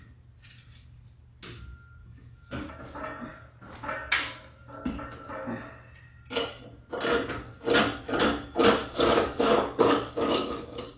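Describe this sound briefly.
Fiberglass insulation blanket being handled and pulled off a water heater tank: irregular bursts of rustling and crackling.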